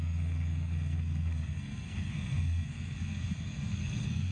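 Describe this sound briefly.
Bass boat's outboard motor running at speed, a steady low drone mixed with wind on the microphone and water rushing along the hull.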